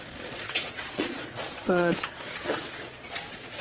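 Radiation counter clicking faintly and irregularly at a low count rate.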